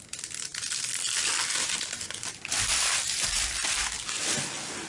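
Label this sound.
foil wrapper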